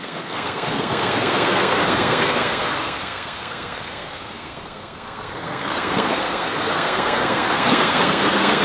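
Sea waves washing on a shore. The rush fades in, swells, ebbs about four and a half seconds in, then builds again.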